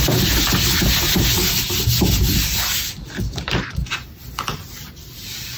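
Hand rubbing a sheet of Bristol paper down onto an inked gel printing plate to pull a ghost print: a steady papery rubbing for about three seconds, then a few faint paper rustles as the sheet is handled.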